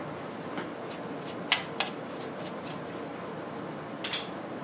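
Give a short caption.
Vertical milling machine running with a steady hum while a 3/4-inch end mill cuts a slot in a metal bar.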